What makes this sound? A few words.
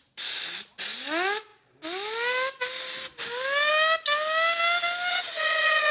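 air blow gun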